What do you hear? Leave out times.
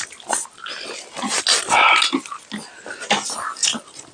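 Close-miked eating sounds: chewing with wet mouth clicks and smacks, irregular and scattered.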